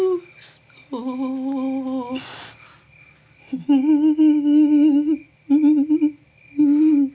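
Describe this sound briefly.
A woman humming a slow, lullaby-like tune in short phrases of a few held notes, with pauses between phrases.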